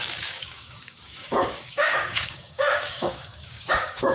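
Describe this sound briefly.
A dog barking over and over in short barks.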